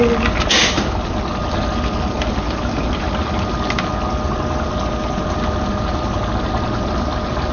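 Shrimp and potato curry simmering in an open frying pan on an electric stove, a faint steady bubbling over a low hum. A single sharp knock about half a second in.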